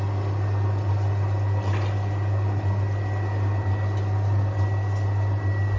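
Commercial bowl-type dough mixer switching on and running, its electric motor giving a steady low hum as it works the bread dough.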